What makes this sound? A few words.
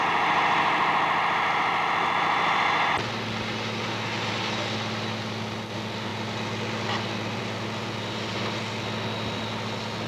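engine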